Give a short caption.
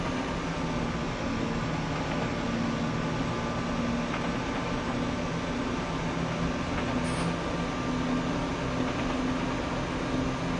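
Class 172 Turbostar diesel multiple unit running: a steady diesel engine drone with rail rumble. Its pitch sags slightly late on.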